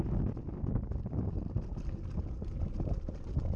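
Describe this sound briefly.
Mountain bike riding over a dry dirt trail: wind buffeting the camera microphone, with tyres on loose dirt and frequent knocks and rattles from the bike over bumps.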